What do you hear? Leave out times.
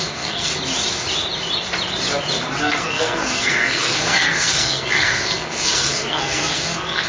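Paint roller on a long extension pole rolling paint onto a rough textured wall: a scratchy rubbing in repeated strokes.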